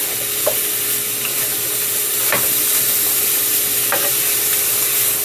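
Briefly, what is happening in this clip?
Meat searing and sizzling in a frying pan as it is stirred, with scattered sharp clicks of a wooden spoon against the pan.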